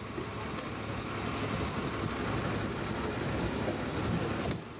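Diesel engine of a MAN turntable ladder fire truck running steadily, with a short drop in level near the end.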